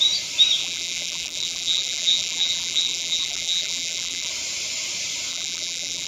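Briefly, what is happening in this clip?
Juvenile Japanese sparrowhawk (Accipiter gularis) calling.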